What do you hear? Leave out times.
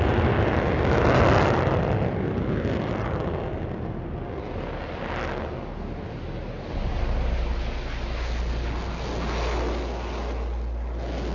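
Lockheed Martin F-35's single Pratt & Whitney F135 jet engine running in afterburner.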